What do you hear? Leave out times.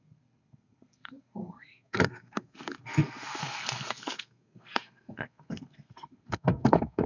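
Handling noise from the desk camera being bumped and moved: a quick run of knocks and clicks with two spells of rustling and scraping.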